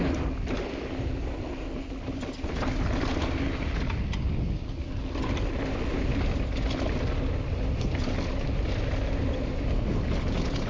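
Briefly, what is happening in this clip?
Wind buffeting a bike-mounted camera's microphone during a fast mountain-bike descent, mixed with tyres rolling over a dirt trail and the bike rattling over bumps. The noise is loud and steady.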